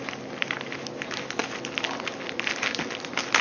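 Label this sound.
plastic bag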